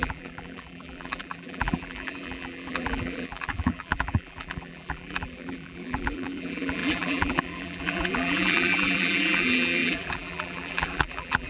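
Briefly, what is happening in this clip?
Off-road motorcycle engine revving up and down over rough ground, with knocks and rattles throughout.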